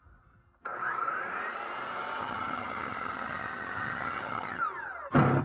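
A Ridgid miter saw starts up suddenly and cuts through a wooden board, its motor whining steadily, then spins down with a falling whine. Near the end, two short bursts from a cordless drill driving screws into wood.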